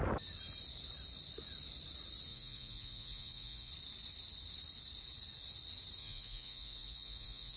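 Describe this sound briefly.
Steady, unbroken chorus of crickets and other insects in a late-summer field, with a few faint chirps beneath.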